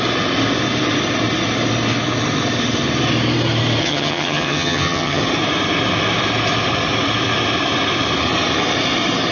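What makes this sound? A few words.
wire brush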